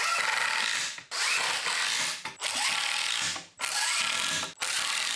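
Cordless impact driver driving pocket-hole screws into a plywood cabinet side, one after another. There are about six bursts of rapid impacting, each about a second long, with short pauses between them.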